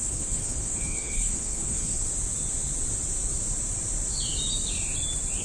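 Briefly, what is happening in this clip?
Insects droning steadily at a high pitch, with a bird calling in short runs of notes several times.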